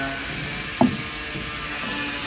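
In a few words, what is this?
printer carriage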